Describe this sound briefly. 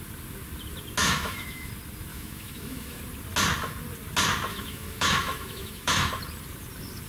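A small bird pecking at a garden bird feeder.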